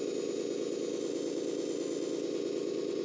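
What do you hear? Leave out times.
Hydraulic pump motor of a JDM-196 RC flatbed tow truck running steadily under load with a thin high whine, driving the bed to slide forward with a car loaded on it.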